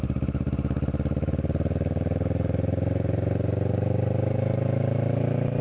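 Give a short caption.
Kawasaki Ninja 650R parallel-twin engine heard from the rider's seat as the bike pulls away.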